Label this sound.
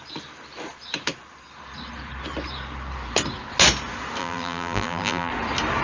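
impact driver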